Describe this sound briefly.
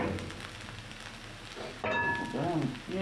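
Chopped onions frying in a nonstick frying pan with a faint sizzle.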